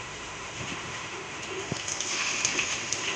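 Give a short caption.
Masala-coated raw banana slices sizzling faintly in hot oil in a kadai as they are laid in one by one.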